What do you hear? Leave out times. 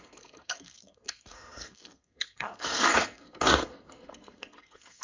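A man eating thick noodles in bean sauce close to the microphone: several loud slurps spread through the stretch, with wet chewing and crunching between them.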